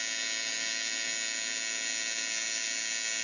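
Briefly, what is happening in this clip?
AC TIG welding arc on aluminum, a steady high-pitched electric buzz as a bead is laid along a lap joint.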